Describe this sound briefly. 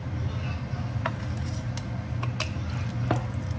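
Ketchup being squeezed out of a plastic squeeze bottle, with scattered sharp clicks from the bottle, over a steady low hum.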